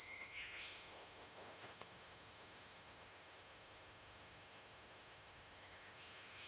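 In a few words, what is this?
insect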